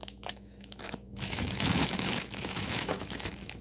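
Clear plastic zip-top bags of wax melts crinkling as they are handled. A few light clicks at first, then steady crinkling from about one and a half seconds in until near the end.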